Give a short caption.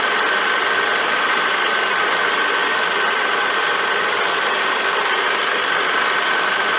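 Movie projector running steadily, a constant mechanical whir with a thin steady tone through it.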